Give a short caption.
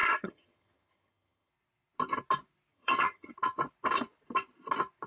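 Hard metal parts clinking and knocking together, with a short ring after each knock.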